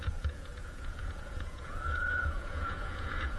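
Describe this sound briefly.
Wind buffeting the microphone, with a few handling knocks.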